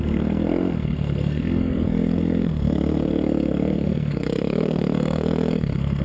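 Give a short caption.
KTM 350 SX-F single-cylinder four-stroke motocross bike engine, revved up and down again and again as it is ridden hard around a dirt track, heard from the rider's helmet camera. Its pitch rises and falls with each throttle change.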